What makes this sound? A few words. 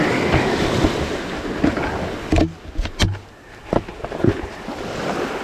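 water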